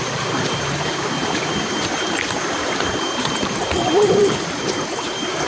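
Water running steadily in a small rice-field irrigation channel, with a brief faint voice about three and a half seconds in.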